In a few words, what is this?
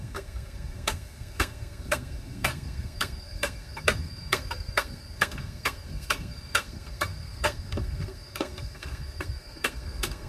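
bamboo tapping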